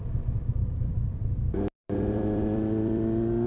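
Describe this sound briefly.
Kawasaki ZX-10R inline-four engine under hard acceleration: the revs climb, dip and climb again.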